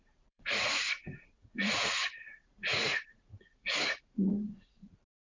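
A man's sharp breaths out through the mouth, five in a row about a second apart, then a brief low vocal sound. These are forceful single exhalations from the diaphragm, shown as a breathing exercise for trumpet players.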